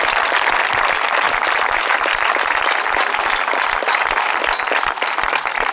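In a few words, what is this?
applause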